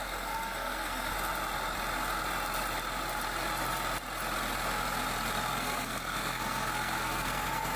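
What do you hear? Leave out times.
Farmtrac 6080 4x4 tractor's diesel engine running steadily under load while pulling a mouldboard plough through stubble, with a constant whine and a few sudden changes in level.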